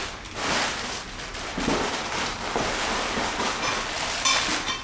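Plastic bubble-wrap packaging crinkling and rustling as it is pulled out of a cardboard box, with a few light knocks.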